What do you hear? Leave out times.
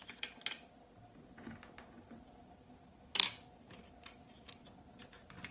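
Small scattered clicks and taps of small screws being fitted by hand into a circulator pump's electrical box.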